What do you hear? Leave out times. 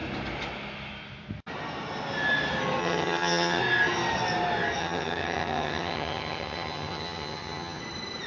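Electric city tram approaching and passing on grass-set rails.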